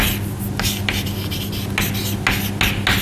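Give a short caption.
Chalk writing on a chalkboard: faint, irregular short taps and scrapes as the chalk forms letters and symbols.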